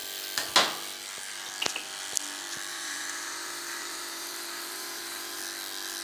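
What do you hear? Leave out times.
Electric dog-grooming clipper running steadily while it is drawn down through a schnauzer's coat.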